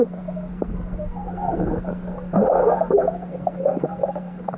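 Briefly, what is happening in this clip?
Muffled underwater sound in a swimming pool: irregular bubbling and gurgling with scattered knocks and clicks.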